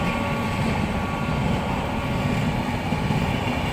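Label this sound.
passing train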